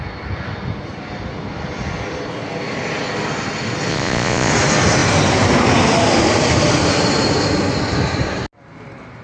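Twin-engine jet airliner passing low overhead on approach with its landing gear down. The engine noise builds to a peak about four and a half seconds in, with a high whine that falls in pitch as it passes, then cuts off abruptly near the end.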